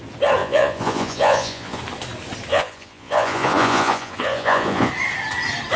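Rooster crowing, with one long held note about five seconds in, among several shorter bursts of sound.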